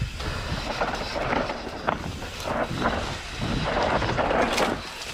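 Mountain bike descending a steep, loose dirt trail: tyres crunching and skidding over loose dirt and stones, with repeated knocks and rattles from the bike over bumps and a low wind rumble on the microphone.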